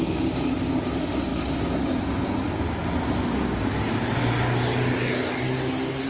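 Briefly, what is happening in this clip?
Bucharest STB trams running along street track, their wheels rolling and clattering on the rails, mixed with passing road traffic.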